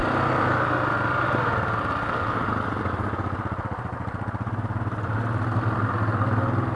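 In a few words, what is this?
ATV engine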